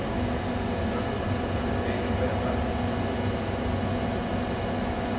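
Steady machinery hum with a few faint steady tones and no knocks or creaks.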